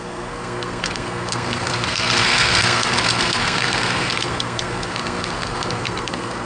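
Model railroad cars rolling along the layout's track, their wheels giving irregular sharp clicks over rail joints and switches over a faint steady motor hum. The rolling noise and clicking swell in the middle, then ease off.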